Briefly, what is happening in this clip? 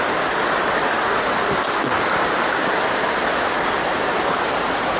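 Steady rush of a small creek running over rocks in a shallow riffle, broken by a few sharp clicks, the loudest pair late on.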